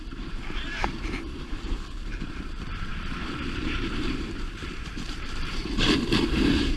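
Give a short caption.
Snowboard sliding and carving over packed snow, a steady scraping hiss that swells and eases with the turns, with wind on the microphone.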